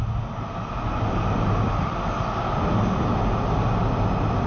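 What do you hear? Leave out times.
Los Angeles Metro subway train running through a tunnel, heard from inside the car: a loud, steady rumble.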